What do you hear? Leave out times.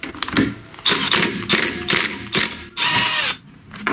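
Irregular clanks, scrapes and clicks of metal being handled and worked with a hand wrench: a rusty old car brake drum and wheel hub being shifted on a workbench and turned in a vise. The sounds come in short bursts separated by pauses.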